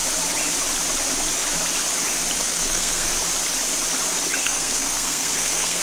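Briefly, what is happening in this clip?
Shallow rocky stream running steadily, with light splashing as a plucked bird is washed in the water.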